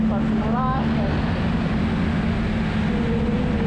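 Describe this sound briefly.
Motorbike engine running steadily under way, with road and wind noise, heard from the rider's seat in moving traffic.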